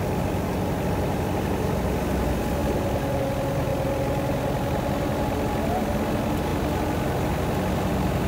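Shaft-driven wheat thresher running at full tilt as sheaves are fed into it: a loud, steady mechanical drone with a hum that wavers slightly in pitch.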